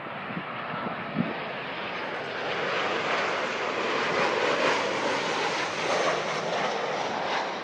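Southwest Boeing 737's CFM56 jet engines as the airliner flies low past on landing approach, gear down: a jet roar that swells to its loudest about halfway through and fades as it moves away. A brief thump about one and a half seconds in.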